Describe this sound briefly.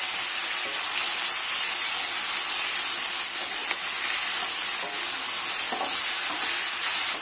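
Fenugreek leaves and fried potato cubes sizzling steadily in hot mustard oil in a kadhai, while a metal spatula stirs and scrapes them through the pan.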